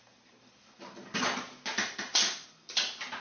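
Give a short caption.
Metal side panel of a Dell Precision T7500 workstation case being worked free after its latch is pulled back.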